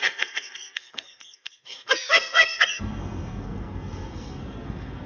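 A person laughing in short high-pitched bursts. About three seconds in, it cuts abruptly to a steady outdoor street hum.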